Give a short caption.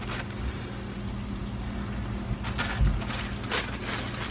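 Broccoli florets being handled and dropped into a dish, heard as rustling and crinkling in a few short bursts over a steady low hum.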